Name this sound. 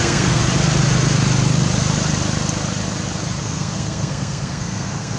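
vehicle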